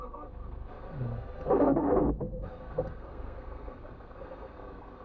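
Far-end voice of a phone call played over the car's speakers, thin and muffled, with a loud outburst about one and a half seconds in.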